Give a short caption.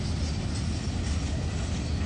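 Boxcars of a Florida East Coast Railway freight train rolling past, their steel wheels running on the rails with a loud, steady noise.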